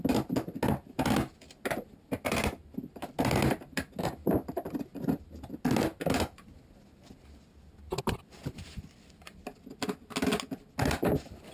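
Claw hammer striking a wood chisel in a run of sharp, uneven taps, with a short pause partway through, as the chisel cuts away the edge of the hardwood flooring.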